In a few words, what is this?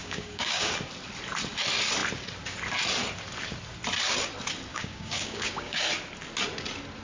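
scraper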